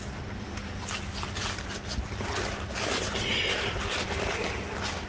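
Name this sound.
paper towel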